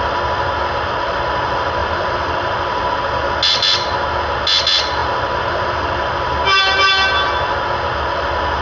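MTH R33 model subway train's onboard sound system: a steady idling hum and hiss, with two pairs of short high beeps about a second apart, then two short toots of a lower, fuller horn, the loudest sounds.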